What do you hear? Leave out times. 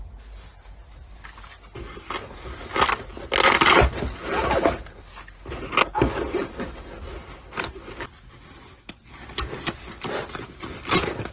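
Handling noises from a padded fabric rifle carrier bag worked by gloved hands: fabric rustling and scraping, with several louder bursts and a few sharp clicks.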